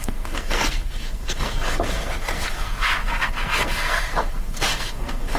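Paper pages of a large illustrated book being turned and pressed flat by hand: irregular soft rustles and scrapes of paper, over a steady low hum.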